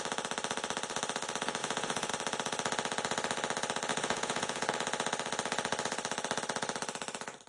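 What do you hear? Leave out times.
Handheld mini Tesla coil running, a loud, harsh, steady buzz of rapid spark discharges.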